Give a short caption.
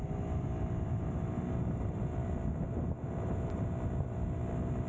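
Aprilia SX 125 supermoto's single-cylinder engine running under way.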